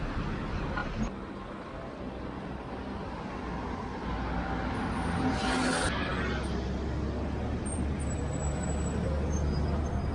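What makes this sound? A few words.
traffic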